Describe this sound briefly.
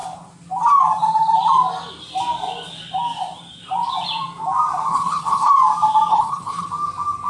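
Zebra doves (perkutut) cooing.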